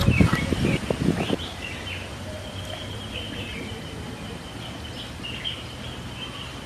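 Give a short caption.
Birds chirping steadily in the background.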